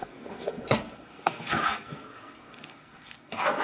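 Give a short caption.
Slotted spatula scraping and stirring seasoned ground beef in a nonstick skillet, in a few separate strokes.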